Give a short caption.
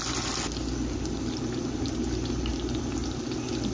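Chicken drumsticks shallow-frying in hot oil in a pan: a steady sizzle with scattered pops and crackles.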